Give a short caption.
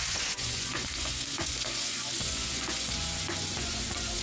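Food sizzling as it is stir-fried in a hot pan, with frequent irregular clicks and scrapes of a spatula against the pan.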